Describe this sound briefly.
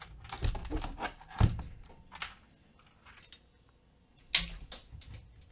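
Scattered clicks, taps and knocks of objects being handled on a tabletop.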